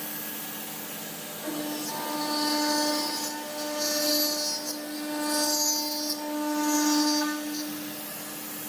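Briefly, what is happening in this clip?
CNC router spindle milling a pocket in a 12 mm aluminium plate with an end mill. Under a steady whine from the spindle.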